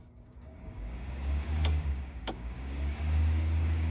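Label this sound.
fan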